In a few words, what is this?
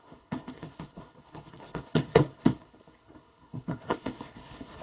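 bread dough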